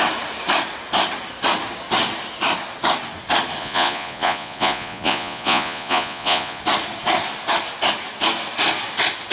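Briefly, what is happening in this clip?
Two steam locomotives double-heading a passenger train.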